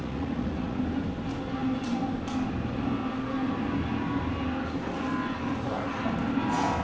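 A steady low mechanical hum with a constant droning tone, like a fan or air-handling unit running, with a few faint clicks and rustles of lifting straps being handled.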